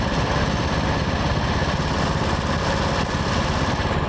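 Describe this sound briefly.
Small four-stroke kart engines running at a steady idle.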